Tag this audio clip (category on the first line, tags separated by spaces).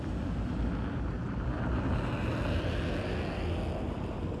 Sound effects > Vehicles
car vehicle automobile